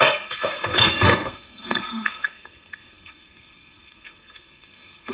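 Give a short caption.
Hands rummaging in a cardboard box of tangled Christmas light strings and lifting out metal candle holders.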